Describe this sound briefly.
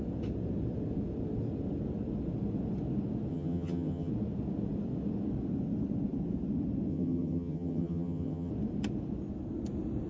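Steady low rumble of cabin noise inside a Boeing 787 airliner, with a few faint clicks.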